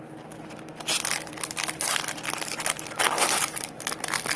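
Foil wrapper of a Pokémon trading-card booster pack crinkling and tearing as it is ripped open by hand: a dense run of crackles that starts about a second in.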